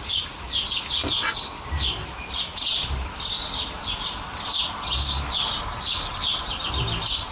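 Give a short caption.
Small birds chirping continuously, a rapid run of short high notes.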